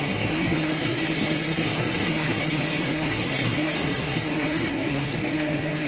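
TIG welding arc running a root pass on 2-inch pipe, with filler rod being fed in: a steady hiss with a constant low hum underneath.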